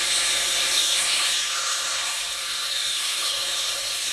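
Fun Fly Stick's small motor running with a steady buzzing whine as it drives the wand's internal belt over its pulleys to build up static charge.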